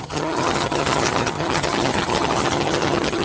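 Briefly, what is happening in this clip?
Mazda RX-7 rotary engine held at high revs through a burnout, the rear tyre spinning, with a rapid crackle from the exhaust and a few brief dips in the engine note.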